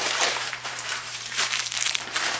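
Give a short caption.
Heap of crumpled phone book pages being crushed and rustled: dense, continuous crinkling and crackling of thin paper that swells and eases.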